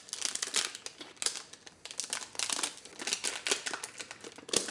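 Hands fiddling with the hard plastic DJI Phantom 4 Pro+ remote controller: a run of small plastic clicks and rustling, with one sharper click near the end.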